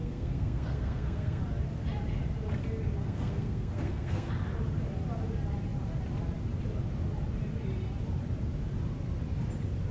neoscenes: minutes silence for NZ miners